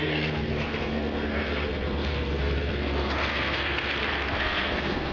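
Martin JRM-3 Mars flying boat's four radial piston engines and propellers droning loudly and steadily as the aircraft flies past, with a low, even propeller hum under the engine noise.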